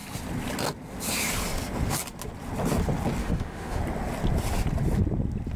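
Foam padding tubes being pushed and fitted onto a folding kayak's plastic cockpit rim: rustling scrapes and a few sharp clicks, over a steady rumble of wind on the microphone.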